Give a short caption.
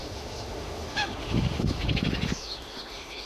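Small songbirds singing in a reed bed, a dense chorus of quick high chirps, whistles and rapid chattering note runs.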